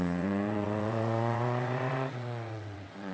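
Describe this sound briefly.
Coventry Climax four-cylinder engine of a Lotus Elite Type 14 Super 95 under way.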